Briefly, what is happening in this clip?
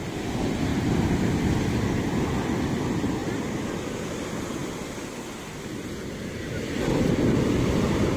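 Heavy sea surf breaking on a shingle beach.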